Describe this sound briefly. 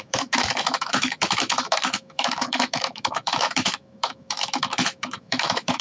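Typing on a computer keyboard in quick runs of keystrokes, with short pauses between runs, over a faint steady hum.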